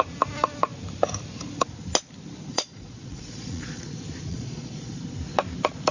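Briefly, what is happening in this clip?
Knife chopping red chillies and garlic on a thick round wooden chopping block.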